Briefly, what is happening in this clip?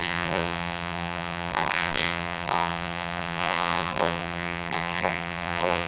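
A metal utensil knocking and clinking against a metal kadhai as noodles and vegetables are tossed and mixed, about a dozen irregular sharp knocks, over a steady low hum.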